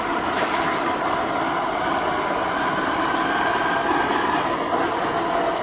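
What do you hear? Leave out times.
Small motor scooter engine running steadily at low riding speed, with tyre noise on the wet pavement.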